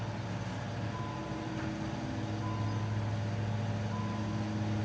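A machine's steady low hum, with a faint short high beep repeating about every second and a half.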